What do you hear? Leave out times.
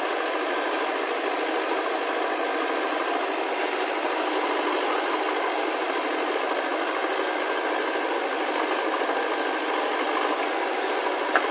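Diesel engine of a JCB 3DX backhoe loader running steadily while it works its backhoe arm, digging and swinging soil over to a tractor trolley, with a few faint clicks.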